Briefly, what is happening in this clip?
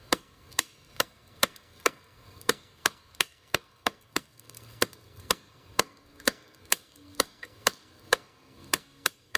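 Farson hatchet, a compact steel hatchet, chopping into a thick log.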